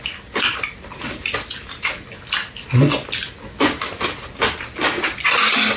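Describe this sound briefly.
Close-up eating sounds.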